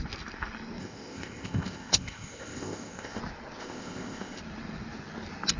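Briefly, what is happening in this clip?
A bike being ridden over rough ground: a steady rumble broken by frequent, irregular sharp rattles and knocks.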